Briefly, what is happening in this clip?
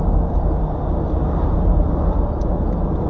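Steady low rumble of tyre and engine noise inside a moving car's cabin.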